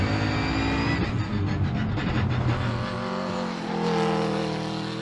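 Turbocharged Ford Mustang GT V8 race car at full throttle, its engine note rising steadily as it accelerates, breaking off about one and a half seconds in. The note then climbs again in the second half as the car accelerates out of a corner.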